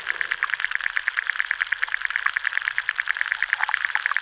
Tauragnai, Lithuania, lake Labe underwater
Hydrophones in lake Labe.
Utenos apskritis, Lietuva, 15 August 2021